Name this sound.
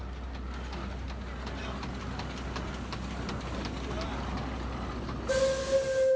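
steam whistle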